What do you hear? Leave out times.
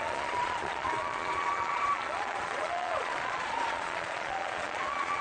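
Audience and orchestra applauding steadily.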